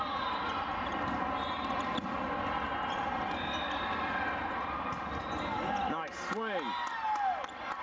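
Steady din of a large hall during volleyball play: many overlapping voices with the sharp smacks of volleyballs being hit. Near the end, after a hard hit, players break into shouts as the point is won.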